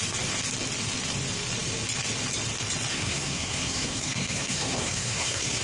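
Onion uttapam sizzling steadily in oil on a nonstick pan, frying onion side down after being flipped, with a few light clicks.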